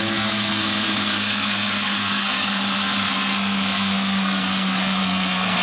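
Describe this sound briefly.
Honeywell TPE331-12 turboprop engine and propeller of an Antonov An-2 conversion running at ground idle while the plane taxis: a steady propeller drone over a thin, high turbine whine.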